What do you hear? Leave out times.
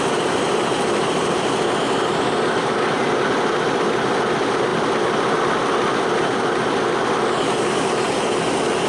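Heavy engine on a railroad locomotive or crane car, running steadily at close range.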